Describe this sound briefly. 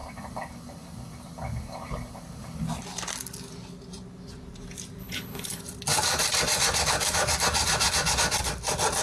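Sandpaper being rubbed by hand along a steel knife blade in rapid back-and-forth strokes.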